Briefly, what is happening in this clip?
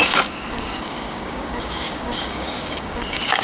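Irregular scrapes, knocks and rustling clicks of parts being handled and moved about on a table: loose screws, a handle and a wooden sewing-machine base being picked up and shifted. The bursts come unevenly, some sharp and loud, with short quiet gaps between.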